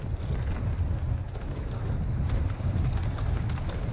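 Wind buffeting the camera's microphone as a mountain bike rides fast down a dirt trail, with tyre rumble and scattered clicks and rattles from the bike over bumps and roots.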